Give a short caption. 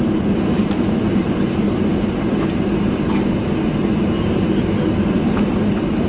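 Cabin noise inside a Boeing 737-800 taxiing: its CFM56 engines at low taxi thrust make a loud, steady hum with a low drone, heard through the fuselage.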